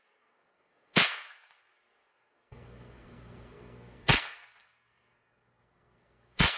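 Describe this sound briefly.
Ruger 10/22 semi-automatic .22 LR rifle firing eight single shots, each a sharp crack that trails off briefly.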